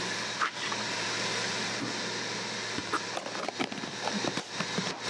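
Lid of a clear plastic food container pressed and snapped on by hand: a run of plastic clicks and knocks that starts about halfway through and grows busier, as the salad inside is closed up for shaking. A steady whir runs underneath, the Ninja Foodi Grill's fan running.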